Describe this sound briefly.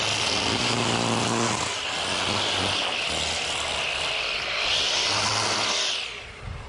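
Husqvarna 325iLK string trimmer with its two-stroke engine held at full throttle, the spinning line cutting along a concrete walkway edge.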